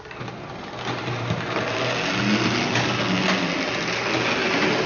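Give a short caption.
A few light clicks as a model railway coach is set on the track.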